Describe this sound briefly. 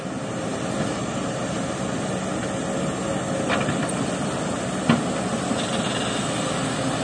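Kobelco crawler excavator's diesel engine running steadily under hydraulic load while it digs and swings, with a few sharp knocks of stones dropping into a steel dump-truck bed.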